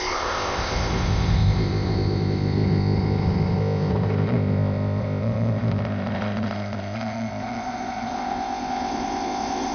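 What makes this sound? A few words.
drone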